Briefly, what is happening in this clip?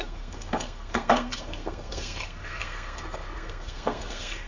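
People eating noodle soup: utensils clicking and scraping against bowls and a glass jar.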